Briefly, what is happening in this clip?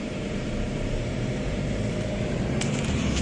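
Low, steady engine and road rumble of a car moving slowly through city traffic, heard from inside the vehicle.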